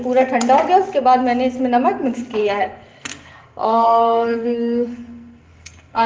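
A woman speaking Hindi for about three seconds, then a steady held hum of about a second and a half.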